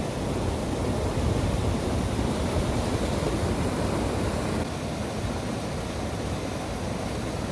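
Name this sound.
rushing noise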